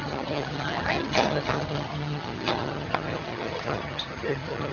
Kurort Rathen, Fährstelle Niederrathen - Reaction Ferry / Gierseilfähre, crossing river Elbe
This ferry ideally operates without a motor, so it's pretty silent and has a good ecological footprint.
(Sony PCM D50, OKM2)